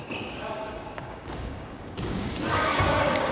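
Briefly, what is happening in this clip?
Basketball play on a wooden gym floor: the ball bouncing and thudding, sneakers squeaking in short high squeals, and players' voices calling out across a large echoing hall.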